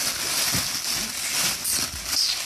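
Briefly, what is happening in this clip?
Crinkling and rustling of a crinkle-fabric cat tunnel, with claws scratching, as kittens scramble in and around it and over a rubber balance cushion.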